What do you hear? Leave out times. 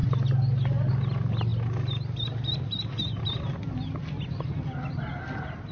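Ducklings peeping, many short high chirps.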